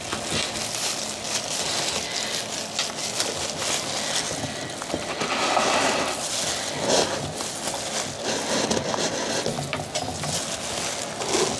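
Small bristle brush scrubbing the upper of an elephant-print Air Jordan 5 sneaker, a continuous scratchy rasp with scattered small clicks.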